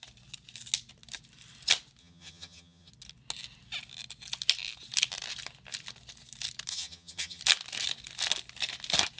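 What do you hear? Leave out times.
Toy blind bags being torn open and crinkled by hand: irregular bursts of tearing and crackling packaging.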